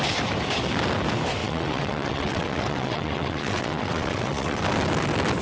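Heavy wind buffeting the microphone over the steady running rumble of a moving Indian Railways express passenger coach, heard from its open doorway.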